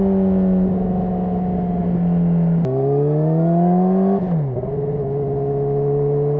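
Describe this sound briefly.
2010 Honda CBR600RR's 599 cc inline-four running through a Yoshimura RS5 exhaust while riding. It makes two quick upshifts.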